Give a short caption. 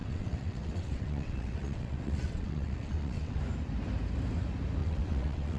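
Norfolk Southern freight train rolling past: a steady, loud rumble of the cars, with a few sharp clicks of wheels over the rails.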